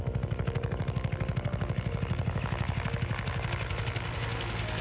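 Bell UH-1 Huey helicopter in flight, its two-bladed main rotor beating at a rapid, even pace of about ten beats a second over a steady engine drone. About four seconds in, the beat grows less distinct.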